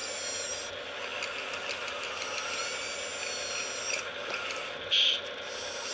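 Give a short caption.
Electric hydraulic pump of an RC scale Bobcat compact track loader running steadily with a high whine, its pitch rising and falling in short glides as the arm and grapple move.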